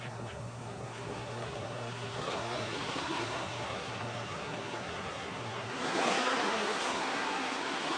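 Ocean surf washing up over wet sand: a steady wash that swells louder about five and a half seconds in as a wave runs up the beach.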